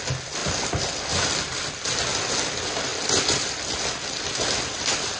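Clear plastic bag rustling and crinkling as hands handle it and work it open, an irregular crackle that rises and falls.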